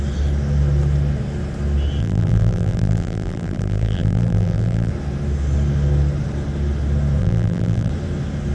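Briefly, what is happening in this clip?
Low rumble of engine and tyre noise heard inside a moving vehicle at highway speed.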